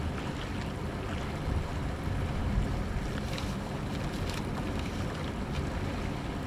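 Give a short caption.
Steady low harbour ambience: an even rumble of wind, water and boat noise with no distinct events.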